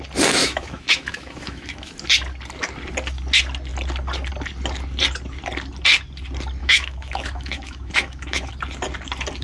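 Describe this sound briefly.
A calf sucking milk from the nipple of a large nursing bottle.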